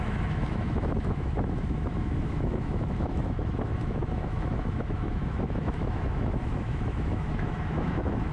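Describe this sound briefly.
Steady wind noise rushing and buffeting over the microphone of a camera on a racing bicycle ridden at race speed, heaviest in the low rumble.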